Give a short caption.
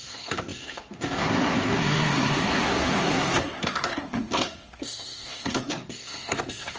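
Robeson NT-2210 programmable pattern sewer running in repeated cycles.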